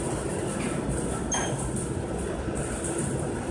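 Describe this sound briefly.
Humphries belt manlift running: a continuous mechanical rumble and clatter as the belt and steps travel up the shaft, with brief high squeaks and a few clicks scattered throughout.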